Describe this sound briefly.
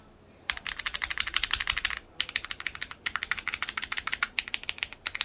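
Typing on a Keychron Q1 mechanical keyboard with a polycarbonate plate, fitted with clicky Chosfox & Kailh BOX Arctic Fox click-bar switches: a fast, continuous stream of sharp clicks with brief pauses.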